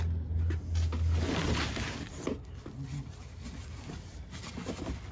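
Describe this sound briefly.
Cardboard box being handled and its flaps opened.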